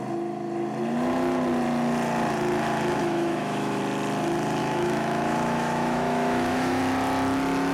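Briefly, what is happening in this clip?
Ford 302 small-block V8 crate engine with MSD Atomic EFI running on an engine dyno, heard from outside the dyno room. It idles steadily.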